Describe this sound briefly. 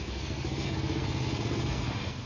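A motor vehicle engine running close by in street traffic.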